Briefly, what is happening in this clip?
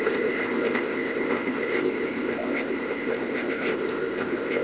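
Rostock delta 3D printer running a print: its stepper motors make a steady, warbling mechanical hum.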